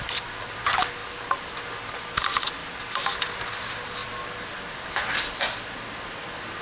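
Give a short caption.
Handling noise from a handheld camcorder as it is carried and panned around a room.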